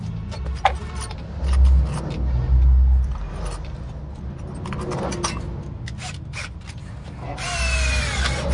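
Scattered handling clicks and knocks, then a small electric motor runs for about a second near the end and winds down with a falling pitch.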